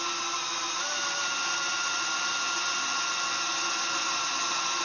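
Electric drill with a quarter-inch bit running steadily at slow speed, boring a hole into the hard metal of a trailer fender. Its motor whine rises slightly about a second in.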